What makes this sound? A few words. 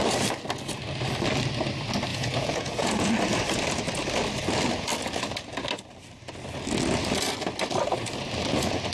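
plastic bag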